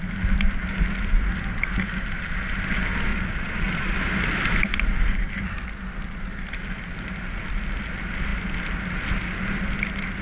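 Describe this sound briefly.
Rushing of snow and wind as a rider glides through deep powder snow.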